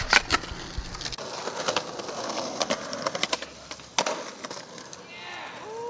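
Skateboard rolling on concrete with repeated clacks and pops of the board, and a sharp smack of a landing about four seconds in. Wind rumbles on the microphone for the first second or so, then cuts off.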